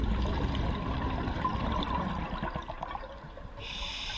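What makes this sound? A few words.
scuba regulator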